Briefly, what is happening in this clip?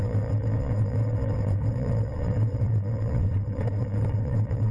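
Steady, loud low rumble of wind and road vibration picked up by a handlebar-mounted GoPro Hero 2 in its housing on a moving bicycle.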